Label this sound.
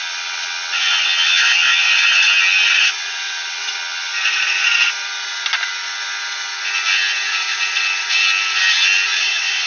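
wood lathe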